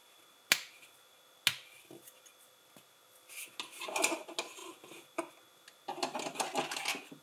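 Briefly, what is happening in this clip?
Plastic LEGO bricks being handled and pressed together: scattered sharp clicks and snaps.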